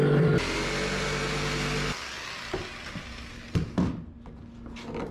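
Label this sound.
jigsaw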